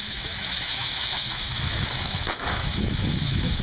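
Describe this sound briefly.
Ground fireworks fountains hissing steadily as they spray sparks.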